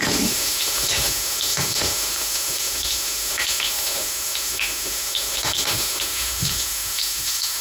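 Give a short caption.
Hot oil sizzling and crackling in a frying pan around battered pork pieces as they are lifted out on a wire skimmer, with scattered sharper pops and a few louder clicks of metal tongs on the skimmer.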